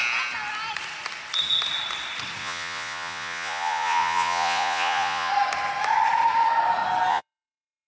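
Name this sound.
buzzer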